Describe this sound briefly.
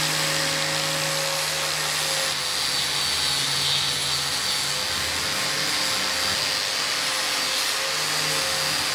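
Electric angle grinder with a flap disc grinding down welds on steel brackets.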